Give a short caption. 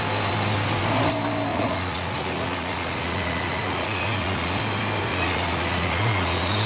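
A steady low hum runs unbroken throughout.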